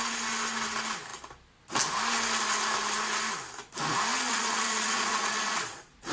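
Electrolux personal blender with a sport bottle, pulsed on and off to blend banana, milk and ice: the motor runs in four spurts of about two seconds, spinning up to a steady hum and winding down in the short pauses between.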